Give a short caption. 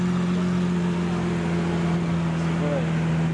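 Lamborghini Aventador's V12 engine idling steadily with an even, unchanging hum.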